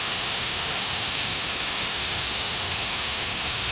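Steady, even hiss of radio static at an unchanging level, starting abruptly at a cut.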